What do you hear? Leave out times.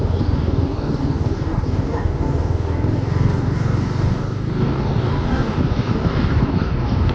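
Motorcycle engine running steadily while riding, with a continuous low hum that holds level throughout.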